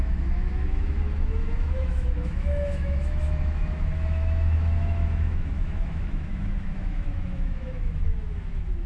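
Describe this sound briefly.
Ikarus 280 articulated bus heard from inside the passenger cabin while driving: a deep, steady rumble with a howling drivetrain whine from the ZF gearbox and axle.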